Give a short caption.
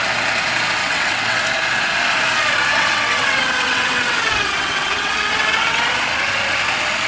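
Land Rover Defender engine revving up and down under load as the truck is driven through deep mud.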